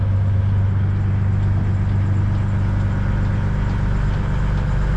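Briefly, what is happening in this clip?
Hägglunds Bv206 tracked carrier's engine running at a steady idle, heard from inside the cab.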